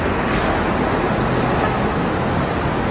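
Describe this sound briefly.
Steady outdoor city noise, a continuous hum of distant road traffic with no single event standing out.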